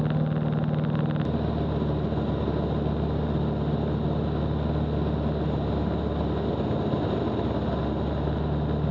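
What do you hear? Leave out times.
Van's RV light aircraft's piston engine and propeller droning steadily, heard from inside the cockpit, the low hum shifting slightly a few times.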